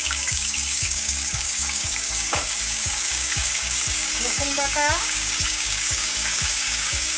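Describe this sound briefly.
Ginger paste sizzling in hot oil with dried red chillies in a karai, stirred as it fries: a steady, loud frying hiss.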